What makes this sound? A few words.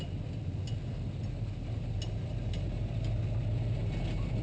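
truck engine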